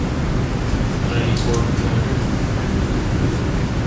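Steady classroom room noise, a low rumble and even hiss, with a faint distant voice briefly about one and a half seconds in.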